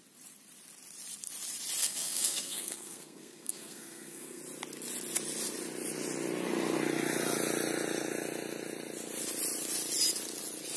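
A vehicle engine passing by, growing louder to its peak about six and a half seconds in and then fading, with a few light clicks and scrapes over it.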